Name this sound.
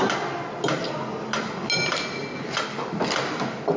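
metronome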